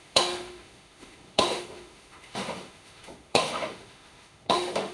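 Wooden spatula stirring mustard greens in an aluminium wok: a clack against the pan about once a second, several with a short metallic ring.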